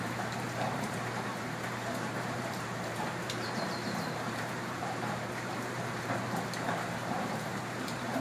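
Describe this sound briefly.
Steady rain falling on trees and foliage: an even hiss of rainfall dotted with many small, close drop ticks.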